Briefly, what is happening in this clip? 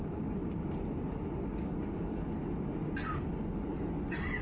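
Steady engine and rolling rumble heard inside the cabin of an Airbus A320 taxiing after landing. A few short, faint ticks break through the rumble here and there.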